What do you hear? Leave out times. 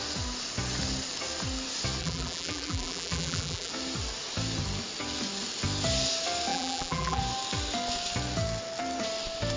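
Beef steak sizzling steadily on a hot iron griddle plate set over campfire embers.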